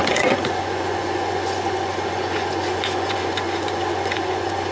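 Light clicks and knocks from plastic glitter shaker jars being handled and set down on a plastic tray: a short cluster in the first half second, the loudest about half a second in, and one more click about three seconds in. A faint steady hum runs underneath.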